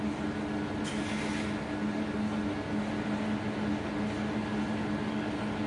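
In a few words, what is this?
machinery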